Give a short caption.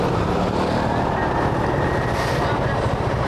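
Yamaha Aerox scooter's single-cylinder engine idling steadily while it waits and creeps forward at a gate.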